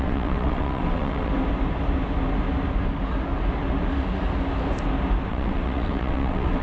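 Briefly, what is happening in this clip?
A DB Class 103 electric locomotive standing with its pantograph raised and its cooling blowers running: a steady, loud drone with a low hum.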